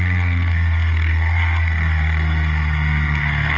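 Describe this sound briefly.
Classic BMW racing sidecar outfit's boxer twin heard from on board.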